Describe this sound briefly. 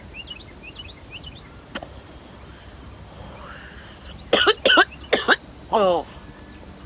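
A smoker coughing hard on cigarette smoke.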